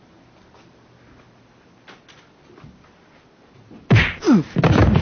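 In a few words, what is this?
window banging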